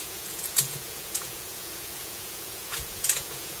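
A few light clicks and taps of fingertips pressing tape down over the display cable connector on the back of a laptop LCD panel: one about half a second in and a short cluster about two and a half seconds in, over a faint steady hum.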